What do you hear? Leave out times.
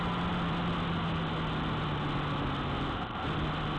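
Motorcycle engine running at road speed under heavy wind rush on the microphone.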